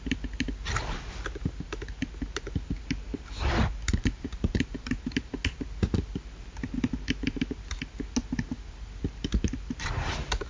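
Computer keyboard keys and mouse buttons clicking irregularly, many small taps in quick succession, faint. A few brief soft rushes of noise come between the clicks.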